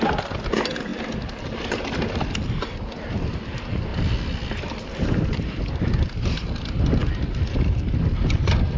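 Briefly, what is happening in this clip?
Mountain bike ridden fast on dirt singletrack, heard from a helmet camera: steady wind buffeting the microphone, with frequent rattles and knocks as the bike runs over roots and bumps.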